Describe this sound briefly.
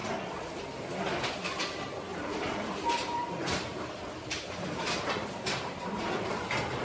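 The rotating drum of a vortex tunnel, running with a steady mechanical noise.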